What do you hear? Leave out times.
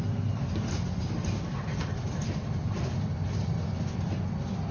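A Stagecoach Newcastle bus heard from inside, its engine and drivetrain running steadily as it drives along, with a low rumble, a faint rising whine and occasional short rattles.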